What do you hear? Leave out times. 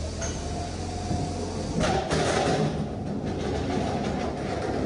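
Manual pallet jack rolling across the wooden floor of a lorry trailer: its wheels rumble and rattle.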